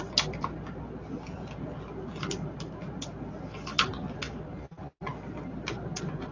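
Zip-top plastic bag of meatloaf mixture being squeezed and kneaded by hand, the plastic crinkling with scattered light clicks at uneven intervals.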